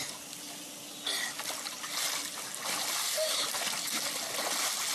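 Light, irregular water splashing and sloshing from children swimming in a pool, starting about a second in, over a faint steady hum.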